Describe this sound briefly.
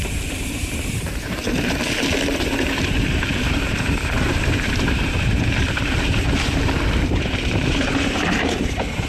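Mountain bike rolling down a dirt singletrack, heard through wind buffeting the action camera's microphone, with tyre and frame rattle and a few sharp clacks over bumps.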